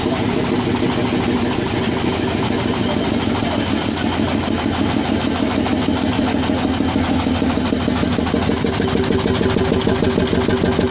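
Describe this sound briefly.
Engine of a homemade grandong dump truck idling, a fast steady pulsing beat.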